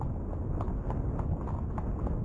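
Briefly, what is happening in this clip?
Thoroughbred horse's hooves striking the path in a steady clip-clop rhythm, with rushing wind noise on the microphone growing louder as the horse picks up speed.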